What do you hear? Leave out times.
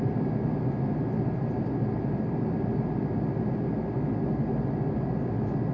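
Steady cabin noise of an Airbus A330-300 in flight: an even engine and airflow roar with a faint steady whine above it.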